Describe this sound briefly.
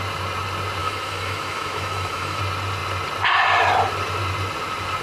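Bacon frying in a pot on a gas hob, sizzling and crackling, with the utensil that stirs it clicking and scraping against the pot.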